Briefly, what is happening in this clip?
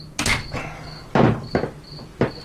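Hand tools (pliers and a ratchet) knocking and clacking against a wooden workbench and the chainsaw's metal parts as they are handled: several sharp knocks.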